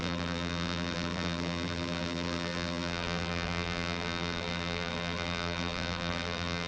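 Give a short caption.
Electric spindle of a 5-axis CNC router running steadily while its engraving bit carves a curved workpiece: a constant high whine over a steady low machine hum.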